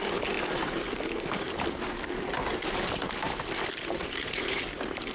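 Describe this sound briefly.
Small RC crawler truck driving slowly, its electric motor and gearbox giving a steady whine while the tyres crunch and crackle over dry leaves and hard, cracked dirt.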